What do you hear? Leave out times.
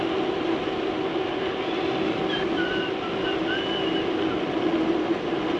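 Mountain bike rolling quickly on asphalt: a steady drone of knobby tyres humming on the road, mixed with wind on the microphone.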